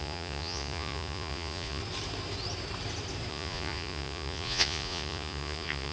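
A flying insect buzzing steadily and faintly, with a few short high chirps and one sharp click about four and a half seconds in.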